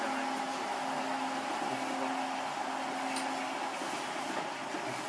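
Seibu 8500 series rubber-tyred guideway train heard from inside the car while running along the line: a steady running noise with a steady two-tone hum from the drive.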